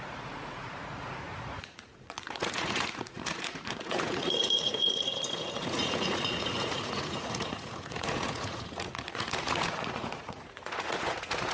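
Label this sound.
glass jar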